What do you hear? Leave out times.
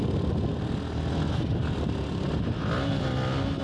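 Motorcycle engine running steadily while riding, with wind rushing over the microphone.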